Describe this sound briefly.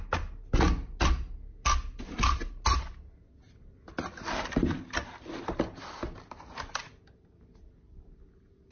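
Handling sounds of an AKM rifle being taken out of its foam-lined case.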